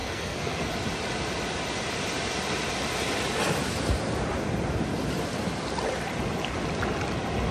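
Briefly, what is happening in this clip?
Ocean surf at the shoreline.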